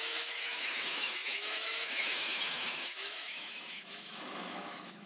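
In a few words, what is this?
angle grinder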